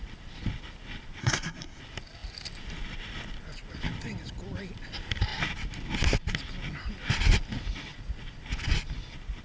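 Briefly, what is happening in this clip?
Handling noise: scattered knocks and bumps.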